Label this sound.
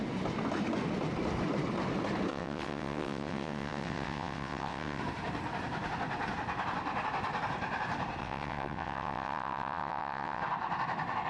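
steam train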